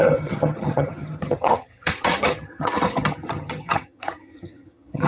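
A run of sharp knocks, clinks and clatter as a metal canister and other lab items are set down and picked up on a tabletop, with a faint steady hum underneath.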